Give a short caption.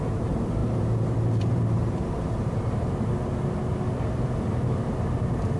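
Inside the cabin of a 2008 Acura TL Type-S.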